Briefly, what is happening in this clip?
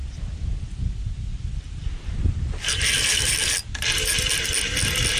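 Spinning reel being cranked.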